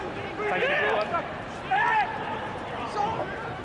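Two short shouted calls from players on a rugby pitch, about a second in and again about two seconds in, over steady low ground noise.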